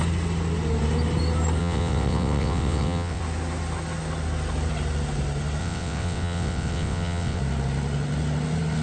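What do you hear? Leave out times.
Heavy diesel engine of earthmoving machinery running hard, its speed dipping and recovering several times as the load changes.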